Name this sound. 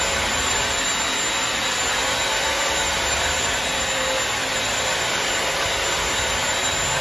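vacuum cleaner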